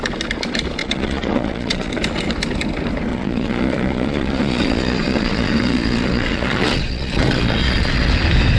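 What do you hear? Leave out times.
Canyon Torque mountain bike being ridden down a dirt forest trail.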